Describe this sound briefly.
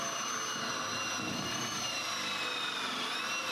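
Cordless drill driving a hole saw through a plywood panel, drilling drainage holes; the motor whines steadily under load.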